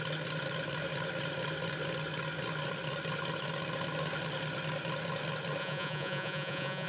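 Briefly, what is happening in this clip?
Evolution 160 radial model aircraft engine idling steadily with its propeller turning. It is running smoothly on a newly replaced ignition module, and the owner takes the old ignition unit to have been bad.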